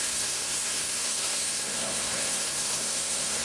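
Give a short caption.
A 1000-watt hand-held laser cleaner ablating grime off white marble: a steady loud hiss.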